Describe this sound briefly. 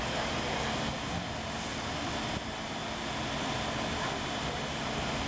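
Fire trucks' diesel engines idling, a loud, steady drone with a constant low hum that does not change.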